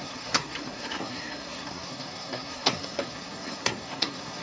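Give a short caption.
Light, scattered clicks and taps of a hand working a DVI cable connector back onto a DLP television's circuit board, over a faint steady hum.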